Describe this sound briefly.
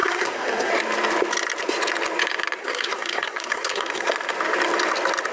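Small sticky paper squares being peeled one after another off a plastic cutting mat and pressed together in the fingers: a quick, irregular run of small ticks and crackles.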